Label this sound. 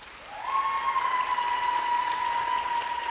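audience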